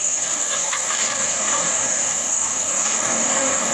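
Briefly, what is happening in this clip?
Vehicle engines idling with birds calling over a steady high hiss.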